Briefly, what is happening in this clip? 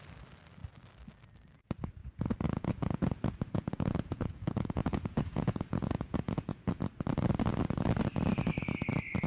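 Large aerial fireworks display: dense, rapid bangs and crackling from bursting shells.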